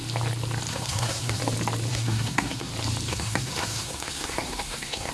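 Sweet-potato dough rolls deep-frying in hot oil in a wok on a medium flame: a steady crackle of many small pops. A low hum sits underneath and stops about four seconds in.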